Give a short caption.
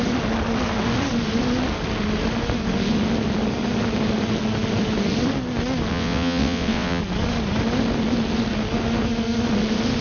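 FreeBird One drone's electric motors and enclosed propellers humming steadily as it holds a hover, the pitch wavering up and down as the motors work against strong wind gusts. Rushing wind noise runs underneath.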